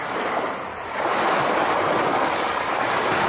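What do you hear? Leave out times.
Small ocean waves breaking and washing up a sandy beach.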